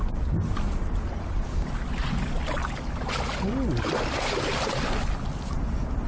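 A hooked steelhead splashing and thrashing at the surface beside the boat for about two seconds near the middle, over a steady rumble of wind and river water on the microphone.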